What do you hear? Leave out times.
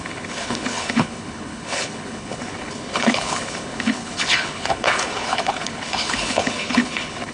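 Paper pages of a booklet being turned and handled: irregular rustling with a few sharp snaps.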